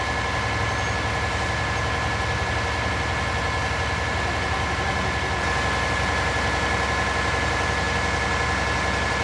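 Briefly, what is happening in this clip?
Fire engine idling steadily: an even low rumble with a steady high-pitched whine over it.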